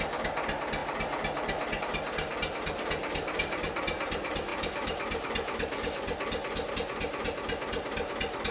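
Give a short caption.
Hanomag R16 tractor's diesel engine running steadily, an even rapid beat of firing strokes.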